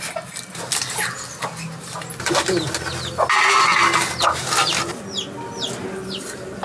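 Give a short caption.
Chickens.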